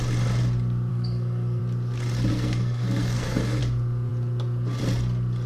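Industrial sewing machine with its motor humming steadily, broken by several short runs of stitching as the needle goes back and forth, darning denim.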